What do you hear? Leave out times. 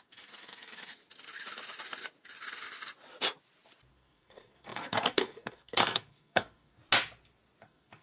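Metal bicycle hand tools clicking and clinking as they are handled and set down, with a few stretches of rummaging and scraping.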